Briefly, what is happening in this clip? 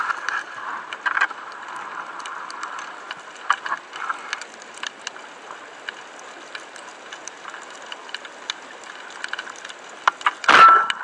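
Underwater sound picked up by a camera mounted on a speargun: continual small clicks and crackles with the rush of water as the diver moves.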